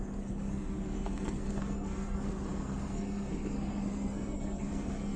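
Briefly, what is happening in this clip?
Car engine drone and road noise heard from inside the cabin while driving at a steady speed: a constant low hum over even tyre rumble.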